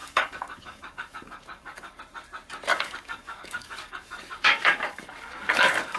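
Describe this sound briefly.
Chickens clucking, with several loud knocks and clatters from wooden slats being handled.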